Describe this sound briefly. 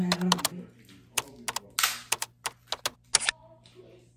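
Crab shell being cracked and snapped apart by hand: a run of sharp cracks.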